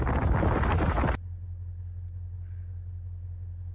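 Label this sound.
wind noise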